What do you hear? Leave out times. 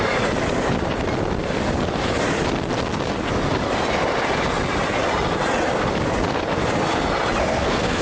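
Intermodal freight train of highway trailers on flatcars passing close by at speed: a steady, loud rumble and clatter of the cars' steel wheels on the rails.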